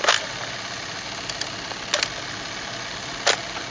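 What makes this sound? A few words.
clicks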